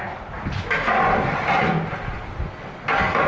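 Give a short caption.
Metal ladle stirring beef and spices in a large cooking pot, scraping and knocking against the pot, while the masala is sautéed. Indistinct voices in the background.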